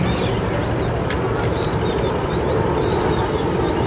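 Steady low engine hum, with small birds chirping short high calls over it throughout.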